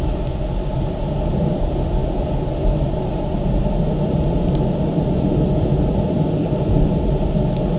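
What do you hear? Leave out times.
Steady low rumbling noise, muffled, with little above it, from a faulty audio recording.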